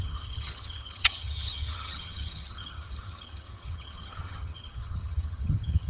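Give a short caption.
Steady high-pitched drone of insects, with intermittent low rumbles and two sharp clicks.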